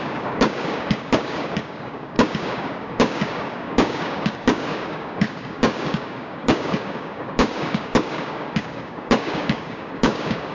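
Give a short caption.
Fireworks display.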